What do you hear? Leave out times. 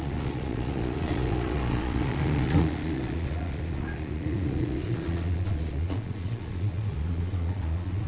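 Corded electric hair clipper running with a steady low buzz.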